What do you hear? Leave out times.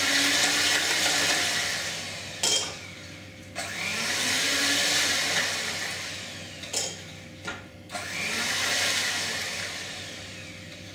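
Electric hand mixer with twin wire beaters whisking half-frozen ice cream base in a glass bowl to break up its ice crystals.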